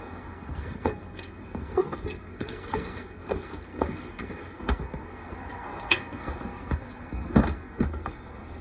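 Raw rice being tipped from a plastic bowl into a stainless-steel pot, with irregular knocks and clatters as the bowl and hand work against the pot; the loudest knock comes about seven and a half seconds in. A steady low hum runs underneath.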